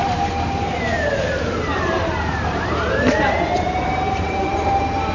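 Fire engine siren wailing: a held tone that slides down, then rises again about two and a half seconds in and holds, over a steady low hum.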